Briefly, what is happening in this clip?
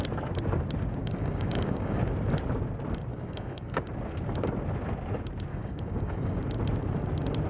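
2006 Holden Barina's four-cylinder engine revving up and down under hard driving, heard inside the cabin. Over it a continual rattle and patter of gravel and dirt against the underbody, with knocks from bumps in the rough ground.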